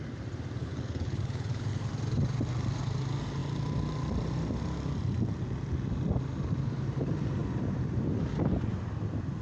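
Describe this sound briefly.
Motorcycle engine running steadily while riding through city traffic, with wind noise on the microphone.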